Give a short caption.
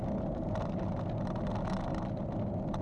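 Steady rushing noise of a bicycle in motion on a rail trail: tyres rolling and wind, with many small clicks and rattles from the bike throughout.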